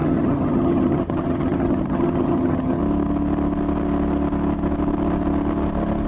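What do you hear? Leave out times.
1996 Yamaha Virago XV250's small air-cooled V-twin engine running at a steady pitch while the bike cruises, through a non-stock exhaust.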